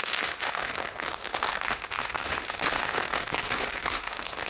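Cookie packet wrapper crinkling and crackling as it is handled and opened by hand, in quick irregular rustles.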